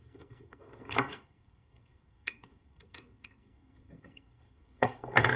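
Small metal parts of a flywheel-mounted throttle governor being handled and fitted with shims: scattered clicks and clinks, one with a brief ring. Two louder rattling knocks come about a second in and near the end.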